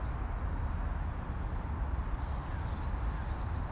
Soundscapes > Other
A morning recording from Hopwas Woods, Staffordshire. Zoom F3. Stereo. EM272Z1 Mics.
ambience, birds, field-recording, forest, nature, traffic, woodland, woods